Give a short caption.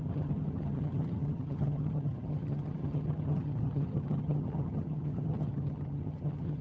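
Wind buffeting the microphone of a helmet camera on a BMW R 1250 GS Adventure motorcycle riding a gravel road: a steady low rumble with no clear engine note.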